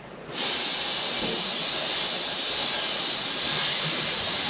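Compressed-air blow gun pushed into a diesel fuel hose, giving a long, steady hiss of air that starts about half a second in.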